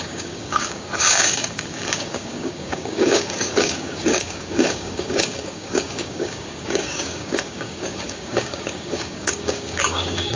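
Someone biting into and chewing a fried muli ki kachori (radish-stuffed kachori). The loudest bites come about three seconds in, then short chewing clicks repeat at about one and a half a second.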